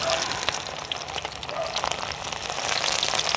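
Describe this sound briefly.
Hot oil sizzling around pemuche-flower and egg fritters frying in a pan, a dense, even run of fine crackles.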